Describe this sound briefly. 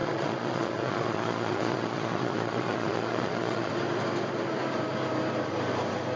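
Tank driving, its engine and tracks running loud and steady, heard from on top of the hull, with the clatter of the tracks running under the engine note.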